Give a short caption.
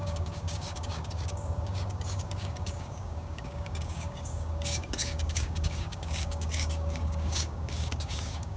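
Palette knife scraping and dabbing oil paint onto a painting board: irregular short scratchy strokes, over a steady low hum.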